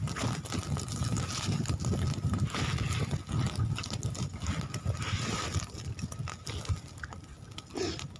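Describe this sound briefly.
Wood campfire crackling, with many irregular sharp pops and clicks over a low hiss.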